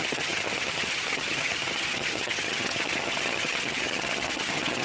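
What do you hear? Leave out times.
Steady rain falling on leaves, a muddy path and flooded field water: a dense, even hiss with scattered sharp drip ticks.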